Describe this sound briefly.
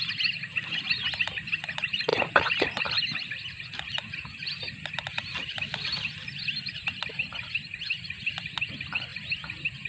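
Crakes calling over wet rice paddies within a dense, steady chirping chorus.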